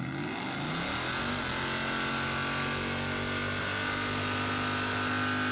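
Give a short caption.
Classic muscle car doing a burnout.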